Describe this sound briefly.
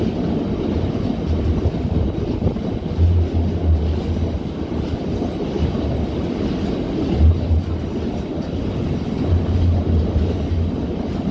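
Freightliner Class 66 diesel locomotive passing.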